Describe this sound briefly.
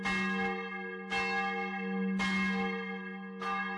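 Church bells swinging and ringing, heard up close inside the belfry.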